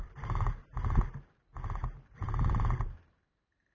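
Electric gel blaster fired on full auto, its motor and gearbox cycling rapidly in about five short bursts over three seconds.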